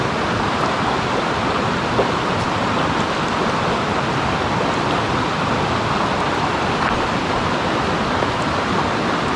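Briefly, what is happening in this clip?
Steady outdoor rushing noise, with a few faint short clicks scattered through it.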